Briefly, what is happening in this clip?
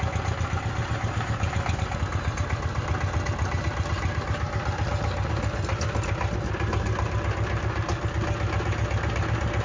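Changchai 12 hp single-cylinder diesel engine running steadily with a fast, even firing beat. The seller takes its clean sound as the sign of an engine in good working condition.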